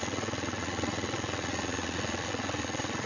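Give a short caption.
Airbus H145 rescue helicopter running on the ground with its main rotor turning, warming up ahead of take-off: a loud, steady engine and rotor noise with a high steady turbine whine.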